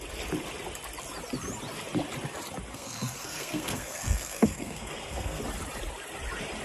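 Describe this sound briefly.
Small waves lapping and slapping against a small boat's hull, with irregular soft knocks and a few sharp clicks.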